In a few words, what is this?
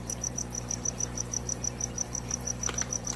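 chirping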